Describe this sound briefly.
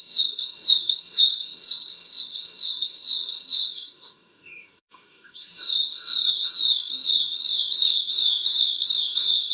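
Long-tailed broadbill calling.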